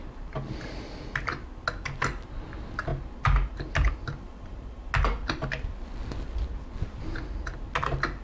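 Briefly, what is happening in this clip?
Typing on a computer keyboard.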